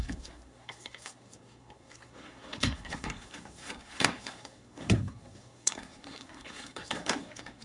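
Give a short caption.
A Singer Featherweight 221 sewing machine being handled.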